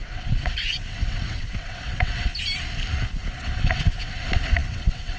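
Gloved hands pulling fishing line up through a hole in the ice, heard faintly as irregular low handling knocks and rumble on the camera, with a few sharp clicks and brief squeaks.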